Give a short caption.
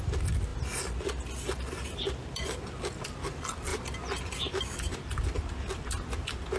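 Chopsticks clicking and scraping against a ceramic bowl of fried rice, with chewing, picked up close by a clip-on microphone.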